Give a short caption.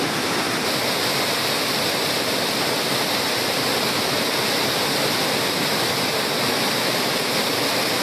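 Waterfall cascading over rocks: a steady, unbroken rush of falling water.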